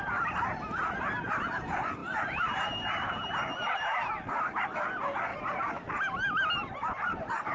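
Several dogs whining and yelping at once in a dense, continuous chorus of wavering high cries, with a long, steady high whistle about two seconds in that lasts nearly two seconds.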